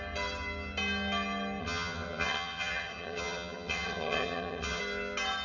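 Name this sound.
church bells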